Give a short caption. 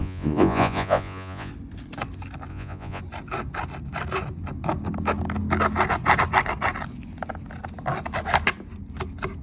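A bare hacksaw blade sawing through the moulded plastic duct vanes of a motorcycle lower fairing, in quick, uneven back-and-forth strokes.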